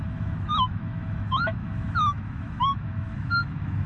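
Minelab E-Trac metal detector sounding on a buried target with each swing of the coil: short higher tones that slide up in pitch, about one every two-thirds of a second, broken by brief low flat grunts of its iron tone. The mixed tones show an unsteady signal bouncing between iron and a good target, over a steady low rumble.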